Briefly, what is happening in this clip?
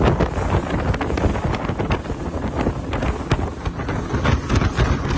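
Speedboat running fast over open sea: wind buffeting the microphone and hull spray splashing.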